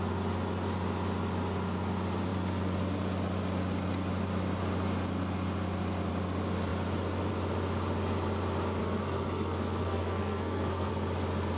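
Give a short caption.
Cessna 182T's six-cylinder Lycoming IO-540 engine and propeller droning steadily in cruise on approach, heard inside the cabin.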